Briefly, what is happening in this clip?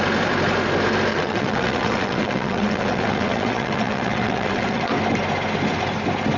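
Caterpillar D7 crawler bulldozer's diesel engine running, with a few sharp clanks.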